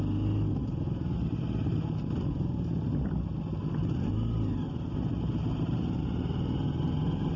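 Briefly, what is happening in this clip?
Small motorcycle engine running steadily while riding along a dirt forest trail, the engine note shifting a little up and down with the throttle.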